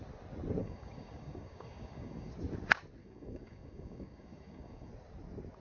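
A 2021 DeMarini Vanilla Gorilla slowpitch softball bat, with its 12-inch APC composite barrel, hitting a softball once with a single sharp hit about two and a half seconds in.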